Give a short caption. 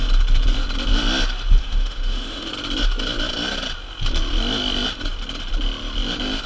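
Off-road dirt bike engines running and revving hard as the bikes climb over rocks and roots, heard through an on-bike camera with wind and rumble on the microphone.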